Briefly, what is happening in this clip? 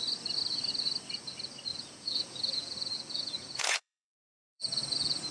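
Natural outdoor ambience.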